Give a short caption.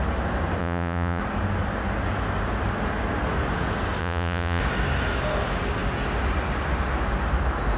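Steady rumble of road traffic beside an elevated railway, with a Docklands Light Railway train approaching from a distance.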